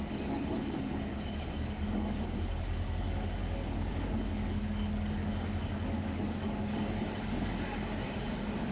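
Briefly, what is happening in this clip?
A WAP-7 three-phase electric locomotive running slowly past.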